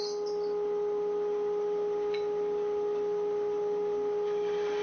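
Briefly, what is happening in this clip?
Laguna bandsaw running with a steady hum, resawing cedar picket cut-offs into thin shingles.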